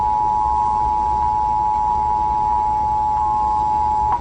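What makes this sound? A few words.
EAS alert tone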